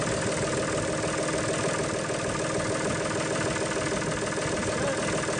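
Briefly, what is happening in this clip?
John Deere 5045E tractor's diesel engine idling steadily just after starting, heard close up in the open engine bay.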